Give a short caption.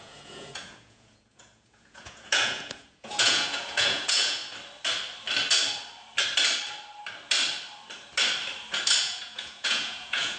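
Electric stair-climbing hand truck carrying a gas cylinder on stairs.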